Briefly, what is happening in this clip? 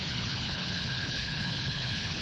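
Boeing 747 Dreamlifter's four turbofan engines spooling up to takeoff thrust.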